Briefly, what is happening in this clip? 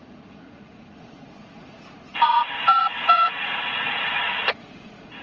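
Railroad radio on a scanner: three quick touch-tone (DTMF) beeps, the kind a train crew keys to call the dispatcher.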